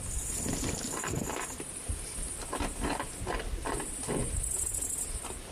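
Rabbits chewing food right by the microphone: quick, irregular crunching clicks, a few a second, with some low rustle of fur brushing the phone.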